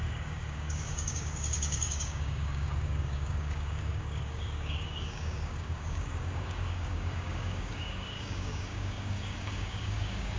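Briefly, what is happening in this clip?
Outdoor ambience of a songbird chirping.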